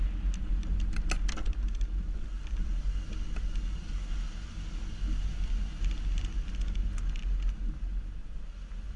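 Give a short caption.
Subaru XV's tyres running over a gravel dirt track, heard from a camera mounted low beside the front wheel: a steady low rumble with a hiss of gravel. Scattered sharp clicks.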